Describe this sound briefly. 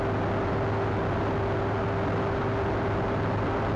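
Loud, steady wind rush on the microphone and a steady engine hum from a vehicle cruising at highway speed.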